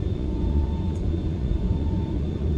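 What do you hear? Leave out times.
Cabin noise inside a Boeing 757-300 taxiing: a steady low rumble from the engines at idle and the aircraft rolling.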